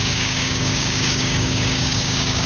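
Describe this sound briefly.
Pressure washer spraying water hard into a steel dump truck box, a loud steady hiss over a steady engine hum.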